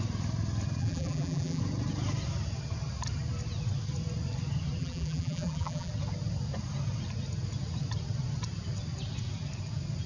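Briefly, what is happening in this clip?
An engine running steadily in the background, a low, even rumble with a fast pulse, with a few faint high ticks scattered over it.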